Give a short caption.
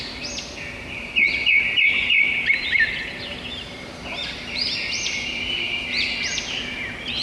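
Small birds chirping and twittering.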